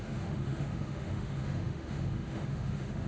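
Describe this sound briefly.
Homemade chaff cutter running steadily as grass is fed into it to be chopped, a continuous machine hum with a noisy whir on top.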